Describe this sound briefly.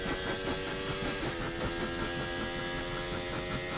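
Formula One car engine on an onboard lap of the Circuit de Barcelona-Catalunya, held at high revs with short steps in pitch at each upshift.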